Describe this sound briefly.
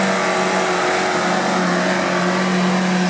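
Suzuki Samurai 4x4's engine running at high revs under load.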